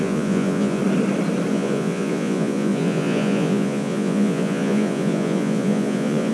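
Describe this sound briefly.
Steady low hum of a boat motor, one constant pitch over an even rushing noise, with no changes.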